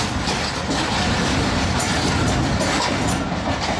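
Passenger train coaches rolling past along a station platform, wheels clacking over the rail joints in a continuous rumble.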